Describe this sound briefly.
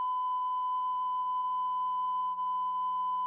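A steady, high-pitched test tone: one unbroken pitch held without change, over faint hiss.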